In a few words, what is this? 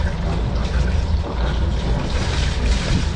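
wind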